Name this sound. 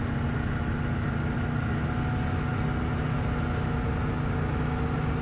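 snowmobile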